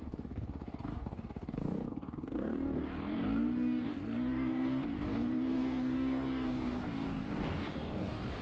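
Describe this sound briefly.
Single-cylinder enduro motorcycle engine heard from on the bike, running under constantly changing throttle over rough ground.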